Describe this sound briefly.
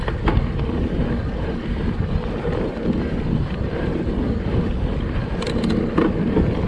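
Mountain bike descending a rough trail: wind buffeting a GoPro microphone over tyre rumble and the rattle of the bike, with scattered sharp knocks.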